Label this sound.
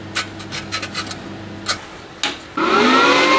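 power tool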